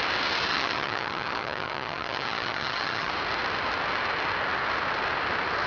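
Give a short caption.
RS-25 liquid hydrogen/oxygen rocket engine firing steadily on a test stand.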